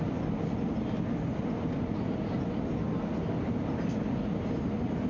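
Steady low rumble of airflow and jet engines heard inside the cabin of an Airbus A319 on approach.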